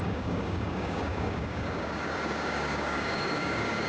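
Icebreaking tug working through broken lake ice: a steady low rumble under a noisy grinding wash. About halfway through, a thin steady high whine joins in.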